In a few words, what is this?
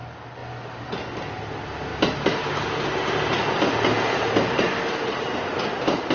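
train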